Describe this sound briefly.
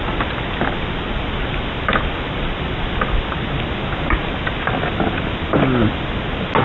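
Red deer stags' antlers clicking and knocking together irregularly while the stags spar with their antlers locked.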